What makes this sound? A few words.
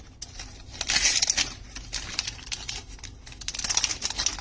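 foil wrapper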